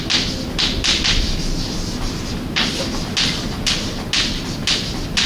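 Chalk writing on a blackboard: a run of about a dozen short, sharp taps and scratches as letters are written, with a pause of about a second around one and a half seconds in.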